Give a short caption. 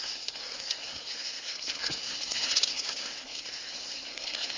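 Mountain bike descending a dry dirt singletrack, heard from a chest-mounted camera: tyres rolling on dirt and the bike rattling, with frequent sharp clicks and knocks over bumps and roots.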